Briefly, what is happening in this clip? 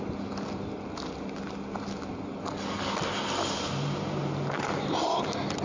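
A car engine starting and running steadily, with footsteps on gritty concrete.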